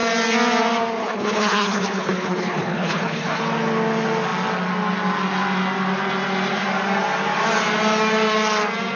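Several four-cylinder compact race cars running at high revs together in a pack around a short oval, their engine notes overlapping. The sound swells as cars pass near the start, again around one and a half seconds in, and once more about seven and a half to eight and a half seconds in, with the pitch climbing as they accelerate near the start.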